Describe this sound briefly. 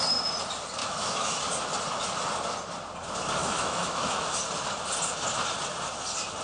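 Tracked excavator with a demolition shear tearing and crushing corrugated sheet-metal roofing.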